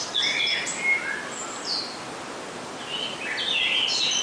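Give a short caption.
Several songbirds chirping and singing in quick, overlapping phrases of high notes, with short pauses between phrases.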